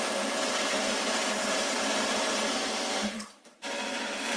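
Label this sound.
lathe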